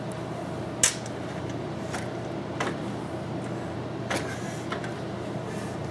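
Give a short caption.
Scattered clicks and knocks as a Thermaltake PC tower case is opened by hand, its side panel and screws being handled, over a steady low hum.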